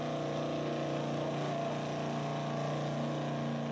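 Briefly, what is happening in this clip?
GMC pickup truck's engine running flat out under heavy load as it drags a truck-pull sled, holding a steady high drone.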